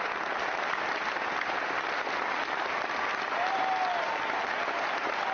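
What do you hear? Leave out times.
Large audience applauding steadily at a curtain call, with a few short cheers rising above the clapping.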